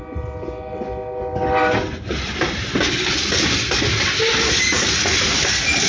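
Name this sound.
freight train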